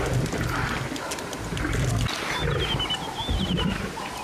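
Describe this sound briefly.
Lions growling low in repeated short bursts while feeding together at a kill, the sound of a pride jostling over the carcass.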